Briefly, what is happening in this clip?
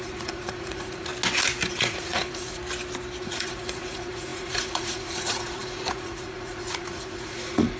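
Small cardboard lens box being opened by hand.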